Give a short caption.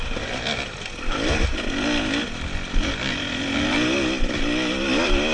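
Dirt bike engine being ridden hard off-road, revving up and down again and again as the throttle is worked and gears change, with clattering knocks from the bike over rough ground.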